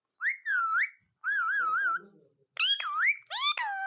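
Rose-ringed parakeet whistling: a sweeping up-and-down whistle, then a wavering whistle with a few quick wobbles, then a run of short rising calls near the end.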